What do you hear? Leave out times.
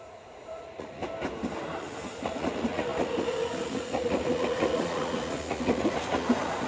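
Electric commuter train passing close by, its wheels clattering rhythmically over the rail joints.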